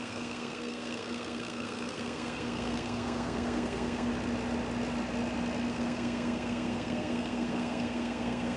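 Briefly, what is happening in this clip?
Mid-1980s Emerson Quiet Kool 7000 BTU window air conditioner running.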